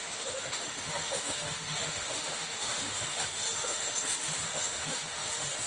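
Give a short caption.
Long freight train of covered box wagons rolling past close by: a steady, loud noise of wagon wheels running on the rails.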